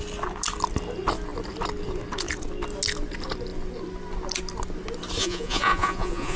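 Close-miked chewing and mouth sounds of a child eating fried rice, with scattered wet smacks and clicks.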